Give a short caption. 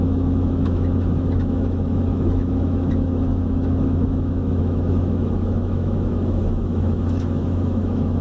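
Hydraulic excavator's diesel engine and hydraulics running steadily, heard from inside the operator's cab while it digs and swings to load a dump truck, with a higher hum that comes and goes.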